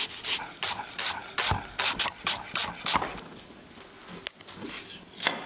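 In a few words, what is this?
chopping and frying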